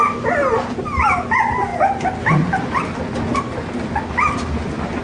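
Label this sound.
puppy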